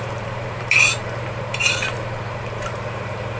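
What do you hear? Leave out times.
Metal cutlery clinking and scraping against a plate while someone eats, in about a dozen short, sharp clinks at irregular intervals.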